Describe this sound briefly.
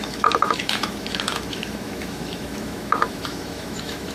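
Norfolk terrier eating dry kibble from a bowl.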